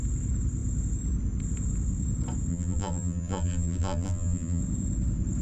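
Insects trilling on one steady high note over a constant low rumble, with a few short clicks about two and a half to three and a half seconds in.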